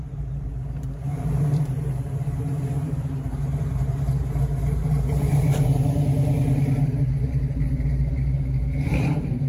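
Classic car's engine running loud and close, with a deep rumble that swells from about one and a half seconds in and eases off near the end.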